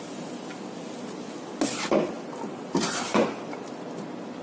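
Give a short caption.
Spatula scraping and knocking against a frying pan in irregular bursts as fried rice vermicelli is tossed, over a faint steady sizzle.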